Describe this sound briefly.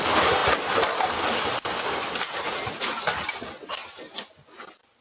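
A house explosion.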